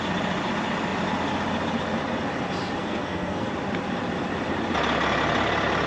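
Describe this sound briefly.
Peterbilt 379 truck.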